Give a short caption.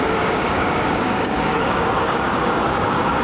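City street traffic: cars passing and an electric tram running along street tracks.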